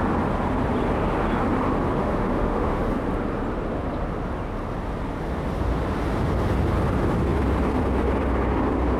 Jilin Rd., Taitung City - On the embankment
On the embankment, Traffic Sound, In the nearby fishing port, The weather is very hot
Zoom H2n MS +XY
Taitung County, Taitung City, 都蘭林場東部駕訓班, September 2014